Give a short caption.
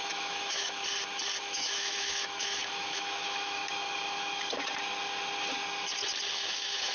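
Electric arc welding on a car's steel floor pan.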